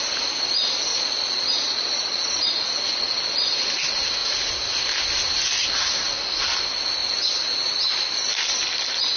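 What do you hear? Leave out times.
A steady high-pitched insect drone, with scattered faint clicks and rustles.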